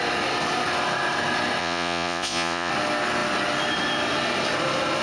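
Pail-filling line machinery with its belt conveyor and transfer system running: a steady drone with several whining tones, and one sharp click about two seconds in.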